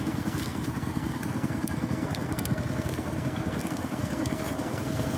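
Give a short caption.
Small farm engines running steadily: a low, rapid chugging throughout.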